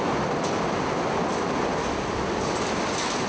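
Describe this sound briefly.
Hurricane-force wind and driving rain blowing steadily, a loud, continuous, train-like rumble.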